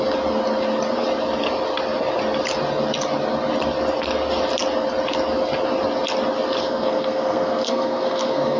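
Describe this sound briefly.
Close mouth sounds of a person chewing rice and curry eaten by hand: many small, irregular wet clicks and smacks, faint, over a low steady hum.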